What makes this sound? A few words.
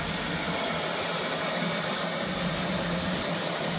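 steam locomotive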